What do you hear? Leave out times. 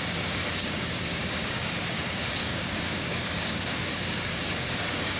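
Steady low drone of a docked ferry's engines with the rushing hiss of its propeller wash churning the water alongside.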